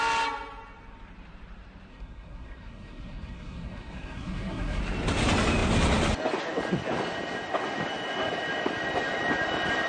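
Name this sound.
train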